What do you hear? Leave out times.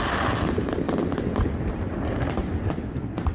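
Fireworks display: aerial shells bursting one after another in a dense, unbroken run of bangs and sharp cracks.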